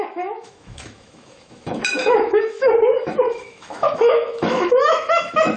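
A person laughing hard in repeated bursts of "ha" sounds: a short run at the start, then a longer, louder run from about two seconds in.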